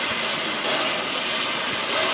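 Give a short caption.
LNER A4 Pacific steam locomotive standing at rest, steam hissing steadily from its front end.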